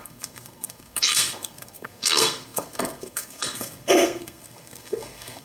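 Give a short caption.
Squeezed plastic glue bottle spluttering out glue and air in about five short, sputtering squirts, the last one with a low thump.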